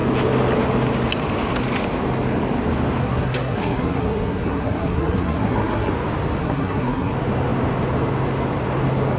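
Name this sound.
vehicle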